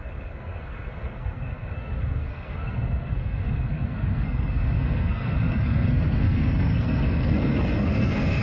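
Boeing 747-400F freighter's four jet engines at takeoff thrust as it rolls down the runway and lifts off. A deep rumble grows louder over the first half and then holds steady, with a thin high whine above it that dips slightly in pitch near the end.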